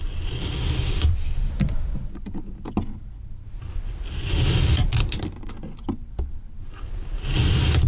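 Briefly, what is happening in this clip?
Knife blade cutting through packed kinetic sand in a glass container, a gritty crunching hiss with each slice.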